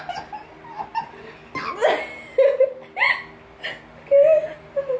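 Girls laughing and giggling in several short bursts.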